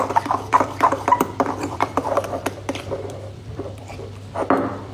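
Metal fork stirring a thick blue cheese sauce in a ceramic bowl: rapid, irregular clinks and scrapes of the fork against the bowl for about three seconds, then thinning out, with one louder knock near the end.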